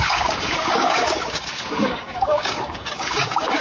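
Water splashing and trickling around a spiny sea urchin being cleaned by hand, with small irregular clicks and splashes, loudest about a second in.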